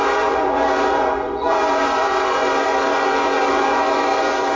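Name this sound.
train horn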